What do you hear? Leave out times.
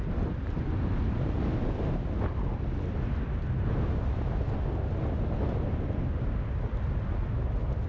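Wind buffeting the microphone: a steady loud rush.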